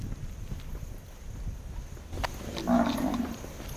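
A cow lowing once, a short, deep call about three seconds in, startling enough to be taken for a tiger.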